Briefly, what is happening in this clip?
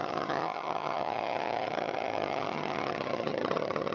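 Homelite 990G two-stroke chainsaw cutting through a log at full throttle, its engine note wavering up and down under load.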